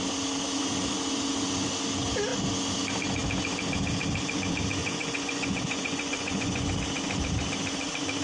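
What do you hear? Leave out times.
Ultrasonic sewing (welding) machine running with a steady hum while it seals a fabric strip without thread.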